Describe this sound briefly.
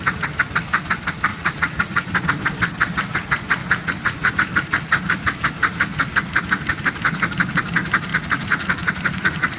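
Miniature steam locomotive working a passenger train, its exhaust beating in a rapid, even rhythm that slowly fades as it draws away. Late on.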